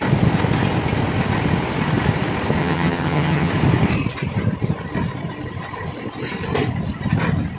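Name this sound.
lathe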